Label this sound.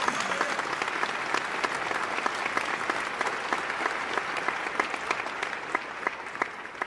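applause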